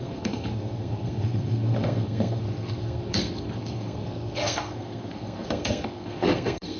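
Kitchen tongs clicking and chunks of boiled beef lung being dropped into a plastic basin of water: a few scattered knocks and plops, the sharpest at the very start, over a low steady hum that stops near the end.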